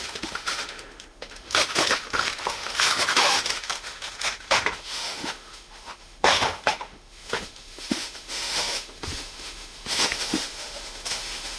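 Cardboard book mailer being cut and torn open by hand: irregular rustling, ripping and crushing of the cardboard, with a few sharp cracks.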